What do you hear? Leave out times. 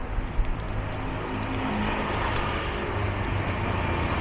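Road traffic.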